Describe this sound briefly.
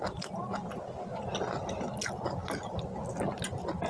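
Close-up eating sounds: wet chewing of rice and curry, with soft squishing and many small clicks as fingers mix and gather curry-soaked rice on the plate.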